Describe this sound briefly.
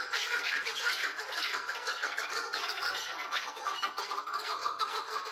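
Caged chukar partridges giving the continuous, rapid chattering call that Turkish keepers call 'hıngırma'.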